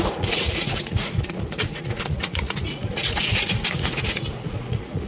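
Crinkling and crackling of foil and paper wrappers being handled, as a foil-wrapped chocolate is unwrapped, dense for about four seconds and then dying away near the end.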